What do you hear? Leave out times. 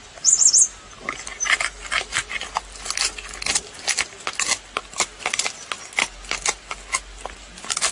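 Dog gnawing and crunching a dried pig ear.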